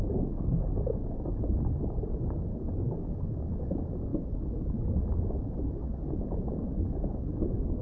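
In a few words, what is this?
aquarium water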